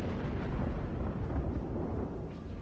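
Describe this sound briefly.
Loud, steady low rumble of wind buffeting the microphone, with a noisy hiss spread over the higher range.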